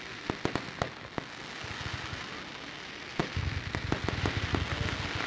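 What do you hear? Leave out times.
Fireworks display.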